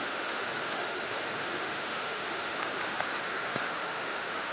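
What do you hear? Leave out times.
Steady, even background hiss with a few faint ticks.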